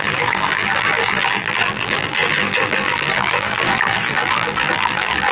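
Wire whisk beating a thin mixture of cocoa, sugar, starch and milk in a small saucepan: a quick, even run of clicks and scrapes as the wires strike the pan.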